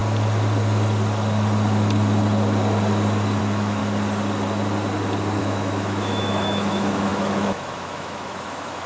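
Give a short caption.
Lockheed AC-130J Ghostrider's four turboprop engines and propellers overhead: a steady low drone that swells and eases as the aircraft circles.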